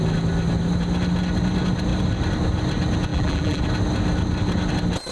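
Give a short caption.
Front axle of a 1989 Toyota pickup running in four-wheel drive: a steady pitched drone that slides up and down with road speed over a rushing noise.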